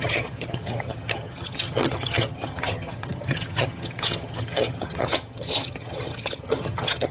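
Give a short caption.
Close-miked eating: chewing with many sharp wet clicks and smacks while eating chicken curry and rice by hand, with fingers squishing rice through the gravy. A steady low hum runs underneath.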